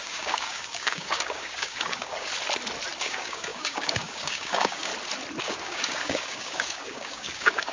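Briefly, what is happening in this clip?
Shallow rocky stream trickling.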